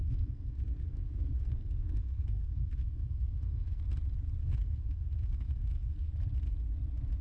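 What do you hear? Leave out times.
Bicycle rolling over cobblestone paving: a steady low rumble from the tyres on the stones, with small knocks and rattles from the bumps.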